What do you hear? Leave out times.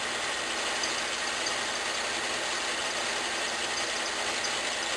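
Logan metal lathe running steadily while its turning tool takes a taper cut on a spinning aluminum bar, the compound rest fed by hand.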